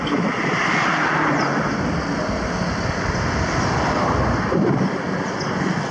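Wind rushing over the microphone of a moving bicycle, mixed with road traffic noise, swelling about a second in, with a brief louder thump near the end.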